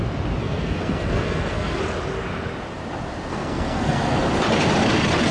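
Steady road traffic noise, swelling about two thirds of the way in as a vehicle passes close by.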